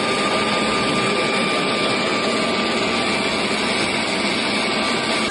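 Yardworks leaf blower running steadily, a loud rushing of air with a thin steady whine, cut off suddenly near the end.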